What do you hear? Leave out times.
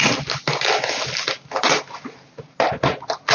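Hockey card packs being torn open by hand: wrappers ripping and crinkling in a rapid, irregular run of rustles, with packs and cards handled in between.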